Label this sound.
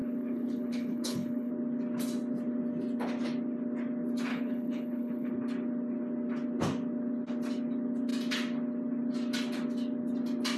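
hum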